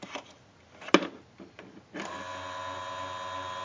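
A sharp click about a second in, then about two seconds in the SD301 smoke leak detector's motor starts and runs steadily with a constant whine.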